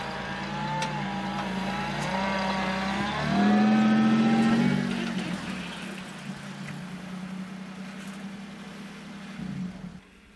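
Lifted 4x4 pickup truck's engine revving as it climbs over a dirt berm. The engine pitch rises to its loudest about three and a half to four and a half seconds in, then eases off as the truck rolls onto flat ground. The sound drops away abruptly near the end.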